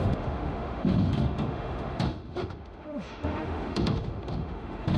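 Scooter wheels rolling on a concrete skatepark, with several sharp clacks of scooters landing and hitting the ground. The loudest clack comes about five seconds in.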